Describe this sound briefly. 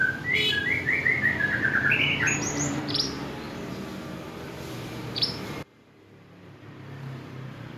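Male minivet (mantenan) singing.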